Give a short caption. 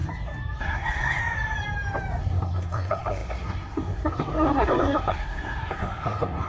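Chickens clucking with repeated calls, and a rooster crowing among them.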